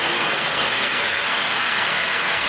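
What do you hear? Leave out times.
Steam hissing loudly and continuously from standing Rio Grande steam locomotives, with steady whistling tones running through the hiss that drop out and return, and surges of louder hiss now and then.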